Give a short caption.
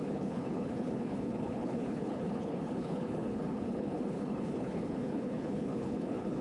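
Airbus A320 on its takeoff roll, heard from inside the cabin: the jet engines at takeoff thrust, a loud, steady, unbroken noise.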